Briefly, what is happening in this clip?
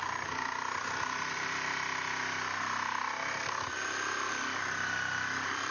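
Reciprocating saw running without a break, its blade cutting through a car tire and into the aluminum rim underneath.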